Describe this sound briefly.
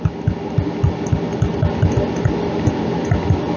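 Stylus tapping and clicking on a tablet while handwriting.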